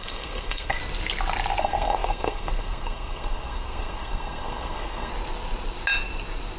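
Fizzy soda poured from a can into a glass, crackling and splashing faintly. A single sharp knock comes near the end.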